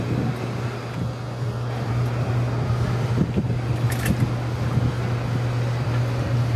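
A steady low machine hum, with a light click about three and a half seconds in.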